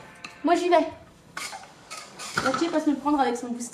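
Dishes and cutlery clinking at a counter, with a person's voice sounding in several short stretches over the clinks.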